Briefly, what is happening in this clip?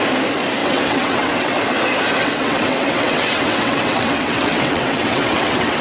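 Double-stack intermodal freight train rolling past, its well cars' steel wheels clattering steadily on the rails in a continuous, even rumble.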